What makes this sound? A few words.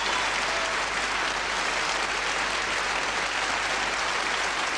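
applause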